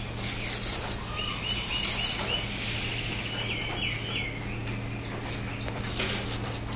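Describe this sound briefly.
Small birds chirping in short repeated trills, with the crinkly rustle of a plastic-strip cat toy being dragged and batted across a concrete floor, over a steady low hum.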